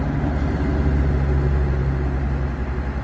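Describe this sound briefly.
Kubota M110 tractor's diesel engine running, with the front loader's bucket being worked.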